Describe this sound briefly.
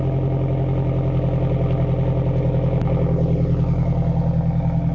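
Mazdaspeed3's turbocharged 2.3-litre four-cylinder heard through stock exhaust tubing and an AeroTurbine muffler with the resonators removed.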